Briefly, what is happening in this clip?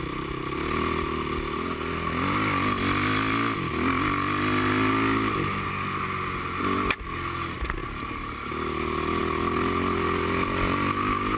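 Honda TRX450R quad's single-cylinder four-stroke engine running hard on a trail, its revs rising and falling. Clatter and a few sharp knocks come from the machine bouncing over rough ground.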